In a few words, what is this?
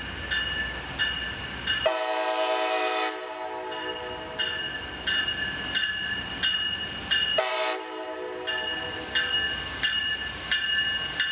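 train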